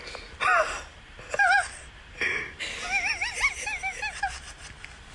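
A person laughing with wheezy, gasping breaths and high, wavering squeaks of giggling, the longest run starting about three seconds in.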